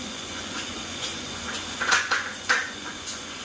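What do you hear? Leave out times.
Grasshoppers frying in hot oil: a steady sizzle.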